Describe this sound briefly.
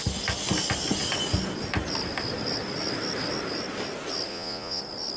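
Crickets chirping in a steady run of short, rapid pulses.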